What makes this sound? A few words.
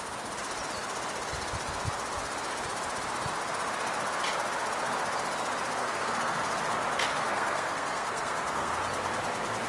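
outdoor ambience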